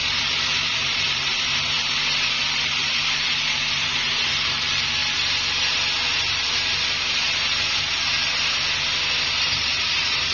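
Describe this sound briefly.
Sawmill saw ripping a wadang timber plank, a steady cutting hiss over the machine's constant low hum.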